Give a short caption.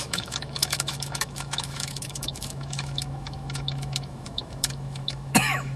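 Car engine heard from inside the cabin, running steadily at low speed while the automatic car slowly reverses into a parallel park, with four sharp clicks.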